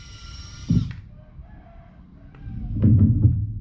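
Small electric motor of a model tractor's rear lift whining at a high, many-toned pitch for about a second as the rotavator is lowered. A low rumbling from the tractor's motors sets in about three seconds in.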